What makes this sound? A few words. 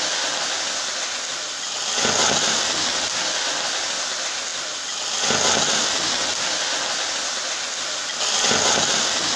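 frying food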